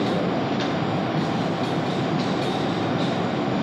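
Steady background noise of a meeting hall, an even hiss and hum with no distinct events.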